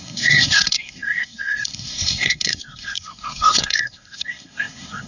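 A phone camera being handled on the grass: sharp knocks and rustling right on the microphone, three of them louder, about a second and a half apart. Through the middle runs a string of short high chirping notes, a few a second, dipping lower and rising again.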